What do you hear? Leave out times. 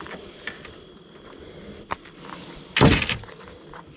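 Insects buzzing steadily at a high pitch, with small clicks from hands handling a hollow-body frog lure and its line.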